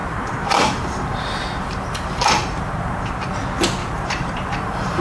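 Two sharp metallic clicks about a second and a half apart, then a fainter one, as the newly seated distributor on a big-block Chevy V8 is handled.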